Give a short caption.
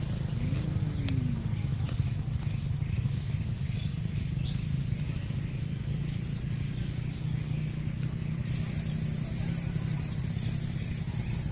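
Domestic chickens clucking faintly now and then, a couple of short calls standing out, over a steady low background hum.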